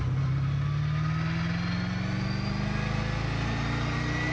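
Twin-turbocharged V8 of a 1995 Callaway Corvette accelerating, heard from inside the cabin, its pitch climbing steadily as the revs rise. A thin high whine rises along with it.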